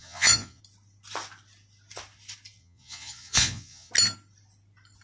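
Four sharp metallic clicks, each with a brief ring, and faint rustling between them as a chrome Zippo windproof lighter is handled in the hand.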